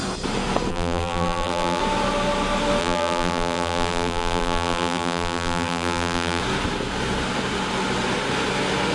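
XCMG XF100 truck-mounted road machine running steadily at work: a heavy diesel drone with a mechanical hum and a faint whine, and a short hiss right at the start.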